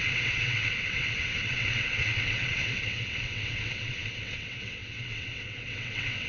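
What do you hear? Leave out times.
BMW R1200GS boxer-twin engine running at road speed under steady wind and road noise.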